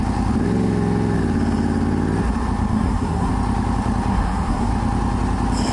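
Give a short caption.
Motorcycle engine running at low speed in slow traffic.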